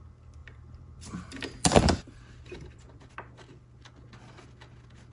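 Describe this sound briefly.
Light clicks of hand tools and fittings at a snowmobile carburetor.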